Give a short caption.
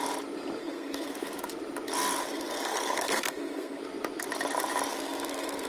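Sewing machine stitching a seam through folded fabric, running in spurts.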